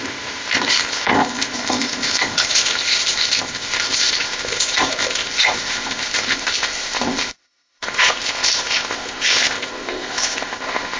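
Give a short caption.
Breaded cutlets sizzling in hot oil in a frying pan, with a metal fork clicking and scraping against the pan as they are turned. After a brief break, a quieter patter of rain on a plastic tarp follows.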